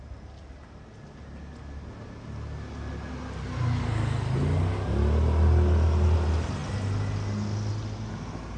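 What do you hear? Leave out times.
A motor vehicle approaching, passing close by and driving away.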